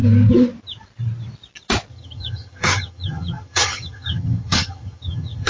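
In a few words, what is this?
hoe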